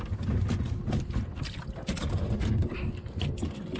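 A freshly landed black sea bream flopping on a fibreglass boat deck, making a quick, irregular run of wet slaps and knocks.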